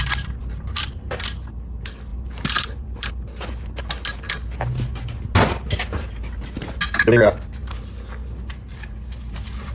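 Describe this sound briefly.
Irregular metallic clinks and clanks as a steel three-jaw gear puller is handled and fitted onto a trencher's auger mount, its jaws and tools knocking against the metal.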